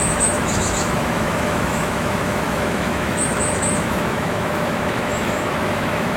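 Small bird giving short high chirps in quick runs of three, twice, with a couple of fainter chirps near the end, over a steady background hiss.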